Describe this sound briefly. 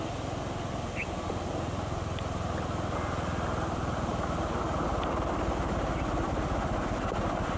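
Small motorcycle engine running as the bike comes along a dirt track, growing gradually louder as it approaches.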